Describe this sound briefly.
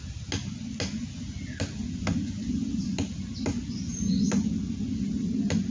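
Bolo knife striking and trimming a thin plant stem, a sharp tap with each stroke.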